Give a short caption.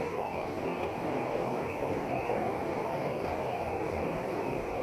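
Shallow rocky river rushing over boulders and small rapids: a steady, even rush of water.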